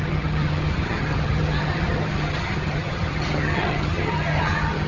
Yangmei Station - Station hall
in the Station hall, Sony PCM D50 + Soundman OKM II